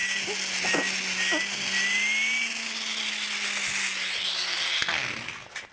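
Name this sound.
toy car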